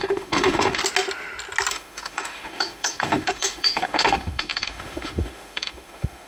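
Handling of a military field radio and its webbing: straps and canvas rustling, buckles and fittings clicking, and a few knocks as the radio set and its handset are put down on a wooden tabletop.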